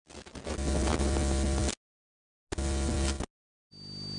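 Two bursts of buzzing, static-like noise, each switched on and cut off abruptly with dead silence between them. Then, about four seconds in, a quieter steady electrical mains hum with a thin high whine sets in.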